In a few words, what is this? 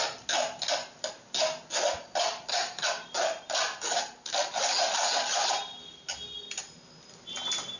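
strainer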